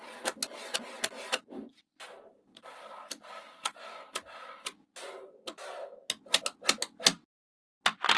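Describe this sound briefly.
Small magnet balls clicking and snapping together as strips of them are joined into slabs, a run of sharp clicks.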